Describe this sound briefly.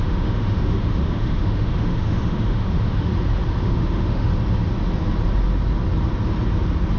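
A car driving on the road, picked up by a dashcam inside the cabin: a steady low rumble of engine and tyre noise.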